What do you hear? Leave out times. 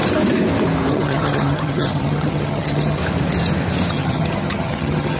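A hen pecking at a fig held in the hand: irregular soft beak pecks and small clicks, faint, with a low steady hum behind.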